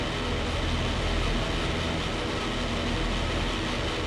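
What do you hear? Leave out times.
Atmospheric black metal recording: a dense, steady wall of distorted sound with a low drone underneath.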